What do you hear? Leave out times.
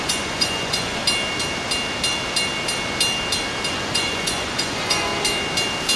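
Grade-crossing bell ringing in a fast, steady rhythm.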